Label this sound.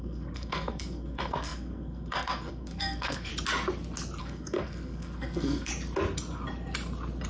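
cutlery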